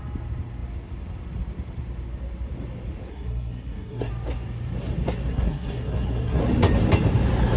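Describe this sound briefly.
CrossCountry Class 221 Super Voyager diesel multiple unit passing close by, its underfloor diesel engines running with a steady low drone and its wheels clicking over the rail joints.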